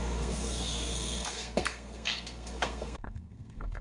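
Robust wood lathe spinning a maple burl box blank while a hand-held turning tool cuts it: a steady hiss of cutting over the lathe's low hum, with a few sharp ticks in the second half. The sound cuts off suddenly about three seconds in.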